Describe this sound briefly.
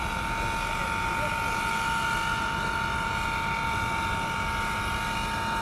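Reading & Northern 425, a 4-6-2 Pacific steam locomotive, standing with steam up: a steady whine over a hiss of steam.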